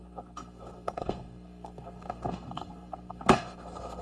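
Scattered light clicks and taps of handling, with one louder knock about three and a half seconds in, over a faint steady hum.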